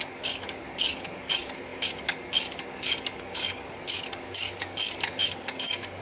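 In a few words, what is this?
ratchet wrench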